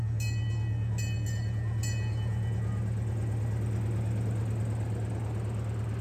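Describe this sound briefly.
Small park steam locomotive drawing slowly past at close range.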